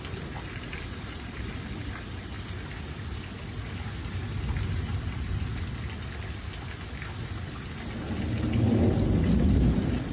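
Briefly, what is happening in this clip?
Steady rain with rolling thunder.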